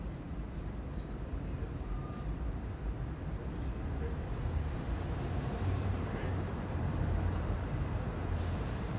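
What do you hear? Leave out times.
Steady low rumble of a car running, heard from inside the cabin, with road and traffic noise around it.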